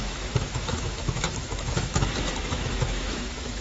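Computer keyboard typing: a quiet run of irregular key clicks as a line of text is typed.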